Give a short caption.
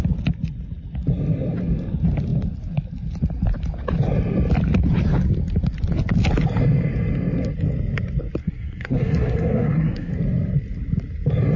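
Muffled water sloshing and gurgling around an underwater action camera.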